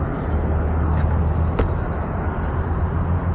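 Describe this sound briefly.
Motor traffic.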